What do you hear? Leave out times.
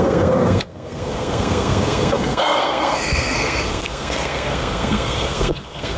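A black bear, hit by a bow shot and out of sight in the woods, giving its death moan.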